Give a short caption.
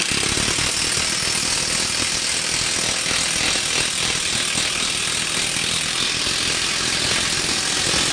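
Workshop tool noise.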